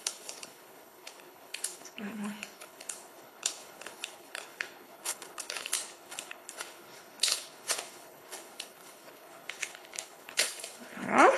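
A small sheet of clear plastic film clicking and crackling in short, irregular snaps as it is folded and creased between the fingers.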